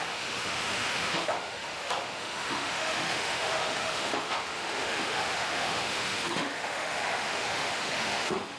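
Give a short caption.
Henry vacuum cleaner running steadily with an even rushing noise. Its level dips briefly several times, each dip with a small click.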